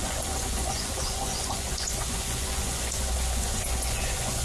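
Chiroti, rolled layered dough rounds, deep-frying in a kadai of hot oil: a steady sizzling bubble with scattered small crackles.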